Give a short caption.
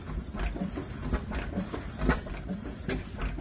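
1912 Reid 15 HP two-stroke oilfield engine running smoothly, with an even, repeating beat of sharp strokes.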